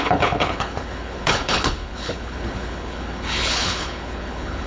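A spatula and a nonstick fry pan being handled at a glass-top stove: a quick run of clicks and knocks in the first two seconds, then a short scrape a little past the middle.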